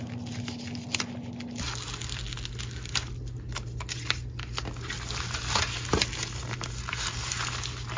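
Crinkling and rustling of a plastic poly bubble mailer being handled, with the adhesive strip's release liner peeled away and the flap pressed shut, in a string of quick rustles and small clicks.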